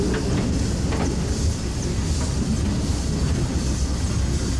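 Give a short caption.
760 mm narrow-gauge steam locomotive approaching under steam, its running mixed with steady hissing from steam blowing out at the cylinders.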